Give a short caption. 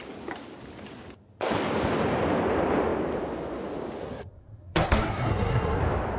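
Tannerite charge at a beaver dam set off by a rifle shot.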